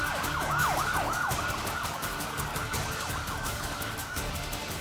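Police siren in a rapid yelp, its pitch dropping and rising a few times a second, growing fainter after about three and a half seconds, over a low rumble.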